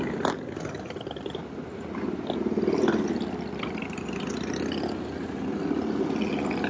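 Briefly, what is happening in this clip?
Motor vehicle engines running and being revved, the pitch rising and falling.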